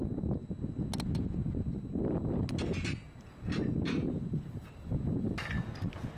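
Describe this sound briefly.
Gusty wind buffeting the microphone as a fluctuating low rumble, with scattered sharp clicks and knocks throughout.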